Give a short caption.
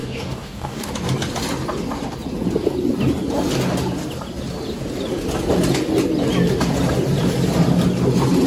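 Domestic pigeons cooing, a continuous low murmur, with scattered brief high chirps.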